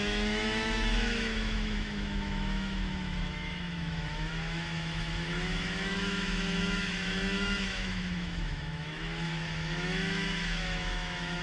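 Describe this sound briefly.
Arctic Cat snowmobile engine running under way, its pitch rising and falling several times as the throttle is worked, over a steady hiss.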